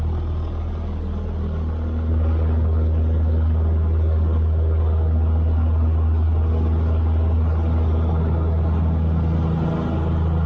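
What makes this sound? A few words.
aircraft engine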